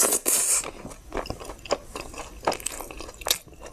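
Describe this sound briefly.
Close-miked crunching and chewing of crisp fried sago papad: repeated sharp, irregular crunches as pieces are bitten off and chewed.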